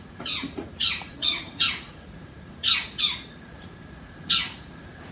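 Long-tailed shrike (cendet) calling: about nine short, sharp calls, each falling steeply in pitch, given in quick runs with brief pauses between.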